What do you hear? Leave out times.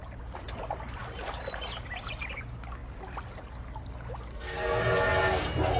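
Toy train running on its plastic track, a low steady rumble with light clicks.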